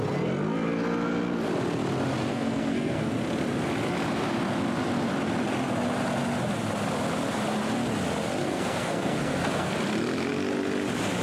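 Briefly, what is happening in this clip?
Side-by-side UTV engine revving hard through a mud bog pit, its pitch rising and falling with the throttle over a steady hiss of churning mud and water.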